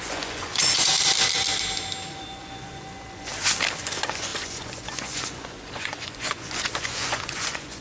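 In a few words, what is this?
door lock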